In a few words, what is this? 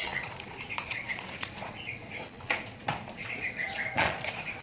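myna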